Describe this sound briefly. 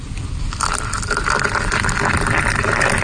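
Hot water poured from a steel pot into a steel cup of instant coffee.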